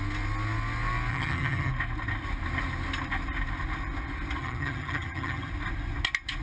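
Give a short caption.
Mazda RX-7 race car's rotary engine running under load. Its pitch rises and falls with the throttle.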